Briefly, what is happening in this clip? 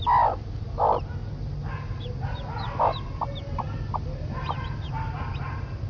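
Broody hen clucking.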